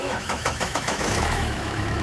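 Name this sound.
diesel engine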